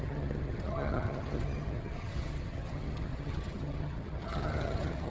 Waiting on payment and medicine cabinet stage, High-ceilinged hall, (Sound and Taiwan -Taiwan SoundMap project/SoundMap20121129-8), Binaural recordings, Sony PCM D50 + Soundman OKM II